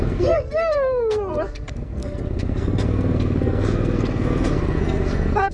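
Suzuki V-Strom's V-twin engine running at low speed as the loaded two-up bike rides slowly off. A long, drawn-out called goodbye comes about half a second in, and another starts near the end.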